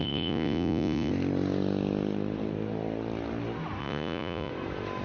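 A car driving past close by, its engine and tyre sound falling in pitch and fading over about three and a half seconds, then steady traffic rumble. Two very short high-pitched toots right at the start.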